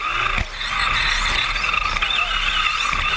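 Electric 2wd RC short-course trucks racing on a dirt track: a motor and gear whine that rises and falls in pitch with the throttle.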